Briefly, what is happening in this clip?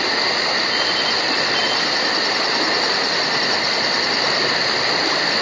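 Insects chirping steadily.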